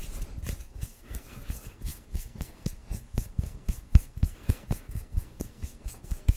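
Fast, close-miked ASMR hand sounds: palms and fingers rubbing and brushing against each other in an irregular run of soft skin-on-skin swishes and pats, several a second. The strongest pat comes a little past the middle.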